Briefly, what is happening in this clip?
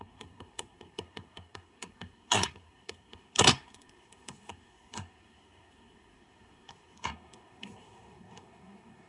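Wooden spatula stirring melted hard wax in a metal wax-warmer pot: irregular clicks, taps and scrapes of the stick against the pot, in short stretches broken by brief silences.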